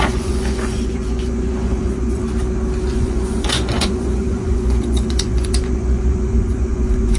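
Plastic Lego pieces clicking as they are handled and pressed together: a few scattered sharp clicks, the loudest about three and a half seconds in, over a faint steady hum.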